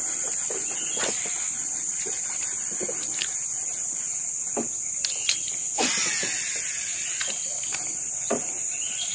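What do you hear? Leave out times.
Steady high-pitched drone of tropical forest insects with scattered faint clicks.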